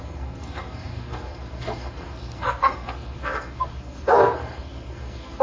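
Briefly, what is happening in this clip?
Boerboel dog barking.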